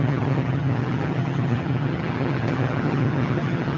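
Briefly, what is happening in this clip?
Diesel locomotive engine running at a steady speed, a loud low hum with a steady tone that holds throughout.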